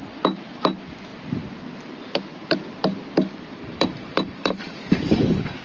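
A beach rock struck repeatedly, giving sharp knocks in three runs of three or four, about a third of a second apart, with a sound the speaker calls really weird. A short rustle follows about five seconds in.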